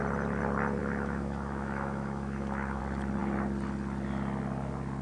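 Steady mechanical drone: a low hum of several constant tones under a rushing noise that swells and fades slightly, without any change in pitch.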